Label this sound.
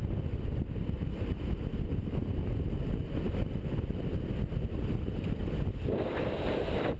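wind noise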